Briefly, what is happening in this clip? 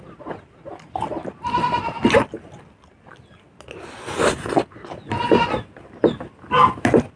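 Eating sounds: a steel spoon clicking and scraping on a metal plate, and chewing. Several high, wavering calls sound in the background between the clicks.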